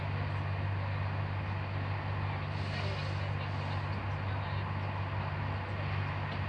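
Interior running noise of a Corail passenger coach on the move: a steady low hum under an even rush of wheel and rail noise.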